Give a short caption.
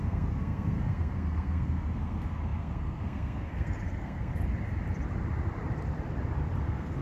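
Steady wind buffeting the microphone outdoors, mostly a low rumble.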